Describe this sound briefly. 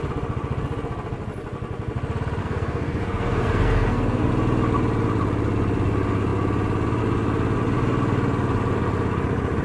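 Royal Enfield Classic 350's single-cylinder engine running while the motorcycle is ridden, its note swelling and easing several times.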